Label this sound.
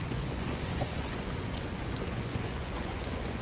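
rain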